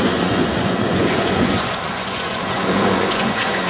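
A small boat moving across lake water: wind rushing over the microphone with water washing along the hull, easing off somewhat about halfway through.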